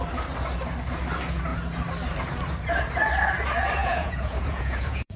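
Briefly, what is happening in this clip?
Flock of free-range country chickens clucking and chirping.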